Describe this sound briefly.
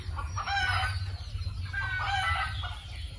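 Chickens clucking.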